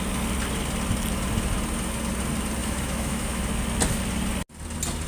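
Heavy diesel vehicle engines running steadily at idle, a low even drone. The sound cuts out completely for an instant near the end.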